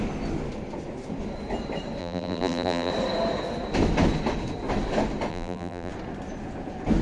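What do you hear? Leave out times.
Belkommunmash BKM 802E tram heard from inside the passenger compartment while running.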